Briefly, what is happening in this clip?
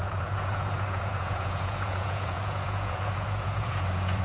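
Heavy diesel engine of earthmoving machinery running steadily.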